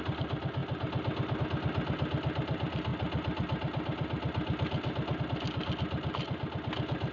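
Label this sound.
boat engine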